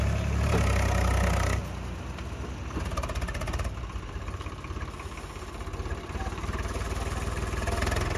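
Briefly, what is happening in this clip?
Heavy diesel engines of a tractor and a truck running hard under load, trying to push the truck out of deep mud. The engine noise swells and eases, with a few abrupt changes in level.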